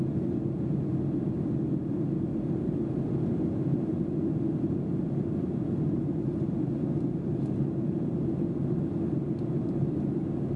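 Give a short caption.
Steady low cabin rumble of a Boeing 737-800 in flight, the CFM56-7B turbofan engines and the rush of air on the fuselage heard from a seat near the back of the cabin.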